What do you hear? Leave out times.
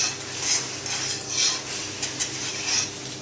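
A metal spoon scraping and pressing a paratha on an iron tawa in a quick run of strokes.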